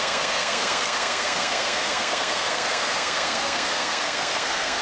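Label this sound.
river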